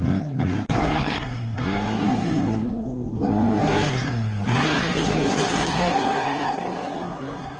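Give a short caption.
Trophy trucks' V8 engines at racing speed, one after another, their pitch sweeping up and down as they rev through the gears and go by.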